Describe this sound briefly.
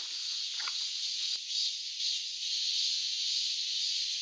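A steady, high, hissing buzz from a summer forest insect chorus.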